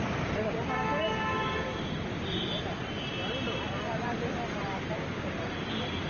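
Steady road traffic noise with vehicle horns sounding briefly, first about a second in and then a couple more times, with faint voices in the background.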